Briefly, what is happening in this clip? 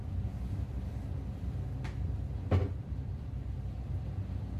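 Kitchen clatter: a few light knocks of cookware and utensils.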